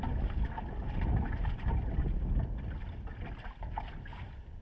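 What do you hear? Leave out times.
Wind buffeting the microphone, a fluctuating low rumble that rises and falls in gusts.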